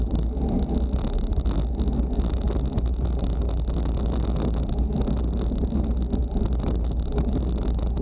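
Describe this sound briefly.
Steady wind rush and rumble over a bike-mounted camera's microphone while a road bicycle is ridden fast in a racing bunch, with tyre noise on the asphalt.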